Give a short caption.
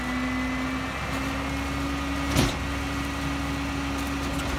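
Diesel engine of an EZ Pack Goliath rear-loader garbage truck idling.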